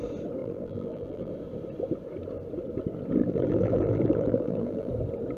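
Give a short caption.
Underwater sound of scuba diving: regulator breathing.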